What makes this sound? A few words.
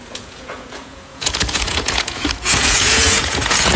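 plastic bag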